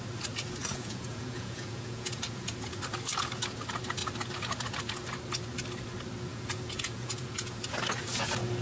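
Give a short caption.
Small loose metal screws clinking as a screwdriver picks through a plastic bag of them, heard as scattered light clicks and rattles.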